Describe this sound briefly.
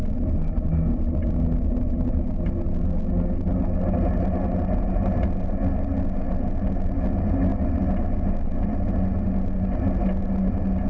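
A buggy's engine running loud and steady over a heavy low rumble, its pitch stepping up and down a little with the throttle as it drives.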